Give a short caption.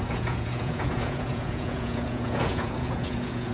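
Sectional garage door opening on an electric opener.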